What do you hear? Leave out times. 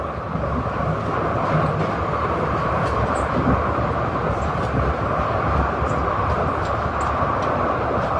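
Glasgow Subway train running through its tunnel, heard from inside the carriage: a steady rumble of wheels on rail with faint clicks here and there.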